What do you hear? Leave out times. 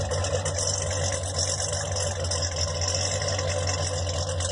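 1963 Mercury Marauder's 390 V8 with a four-barrel carburettor and fender-well headers, idling with a steady, lumpy beat.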